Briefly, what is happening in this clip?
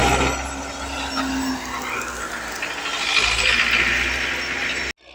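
Farm tractor engine running, with a few short knocks.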